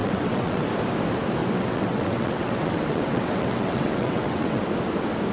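Steady surf noise from the ocean: an even, unbroken hiss with no single wave breaks standing out.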